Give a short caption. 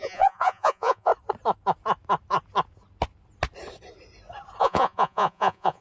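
A man laughing mockingly.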